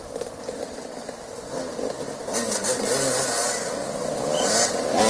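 Several motoball motorcycle engines running and revving close by, with scraping and clatter. About five seconds in, a louder held note sets in, wavering slightly in pitch, and it is the loudest part.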